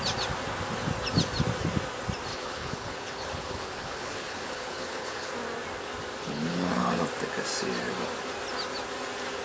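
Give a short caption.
Honeybees from an opened nuc hive buzzing steadily around a frame of comb lifted out for inspection.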